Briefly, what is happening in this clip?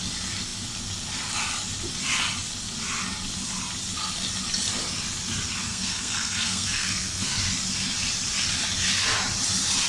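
Besan pakoras deep-frying in hot oil in a steel kadhai.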